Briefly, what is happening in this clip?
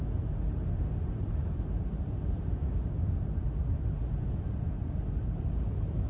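Steady low rumble of a car travelling at motorway speed, heard from inside the cabin: tyre and wind noise.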